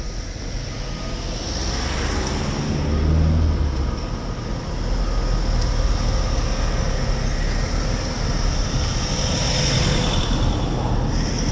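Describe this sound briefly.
Street traffic on a harbour road.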